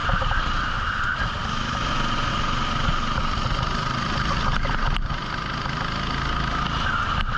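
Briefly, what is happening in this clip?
A 14 hp rental kart engine running hard under race load, its note rising and easing in turn.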